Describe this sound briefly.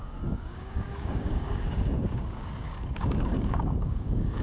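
RC airboat's brushless motor and propeller running.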